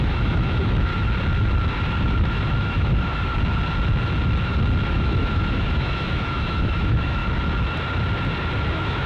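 Jet engines of KC-135R Stratotankers taxiing in formation: a steady low rumble with a high, even turbofan whine over it. Each tanker has four CFM56 (F108) turbofans.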